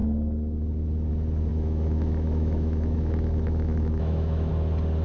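Cessna 172S's four-cylinder Lycoming engine and propeller running at takeoff power during the ground roll, heard from inside the cockpit. The pitch rises slightly at the very start, then holds steady.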